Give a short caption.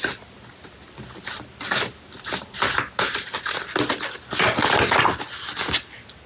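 A deck of tarot cards handled and shuffled by hand as reversed cards are turned the right way up.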